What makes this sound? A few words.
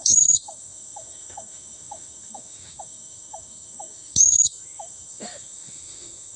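parrot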